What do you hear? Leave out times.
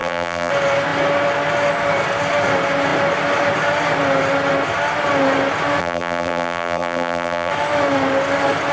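John Deere 8600i self-propelled forage harvester running under load while chopping windrowed grass: a steady, loud machine drone with a pitched whine that wavers slightly in pitch.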